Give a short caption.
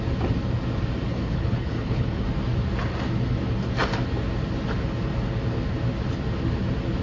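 A steady low hum in the workshop, with a few light knocks and clicks as the metal exhaust manifold and drill are shifted about on the bench.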